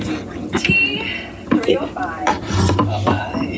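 Handling noise close to the microphone: a soft fleece blanket rubbing and several light knocks as items are put away.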